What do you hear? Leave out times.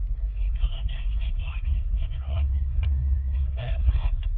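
A four-wheel drive running slowly over a rough gravel and rocky track, with a steady low rumble of engine and tyres.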